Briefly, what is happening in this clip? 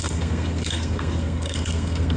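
Someone eating snow crab with their fingers: shell pieces picked and broken by hand.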